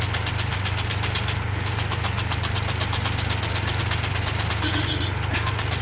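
Steady machine hum with a fast, even ticking, running without a break.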